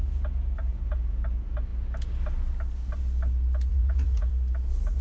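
Turn-signal indicator ticking evenly in the cab of a Scania S500 truck, about three ticks a second, as the truck turns off the road. The diesel engine's low rumble runs underneath.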